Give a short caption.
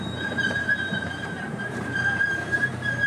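Small amusement-park train running on its track, with a steady, slightly wavering high-pitched wheel squeal over the low rumble of the cars.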